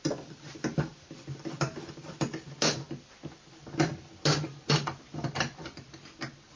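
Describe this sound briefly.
Homemade steel bar clamps being fitted and tightened on two wooden boards: irregular clicks and knocks of metal clamp parts and wood against the bench.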